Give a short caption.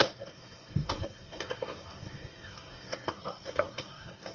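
Irregular clicks, taps and light knocks of hands handling wires, a connector and plastic and metal parts inside an opened LCD projector.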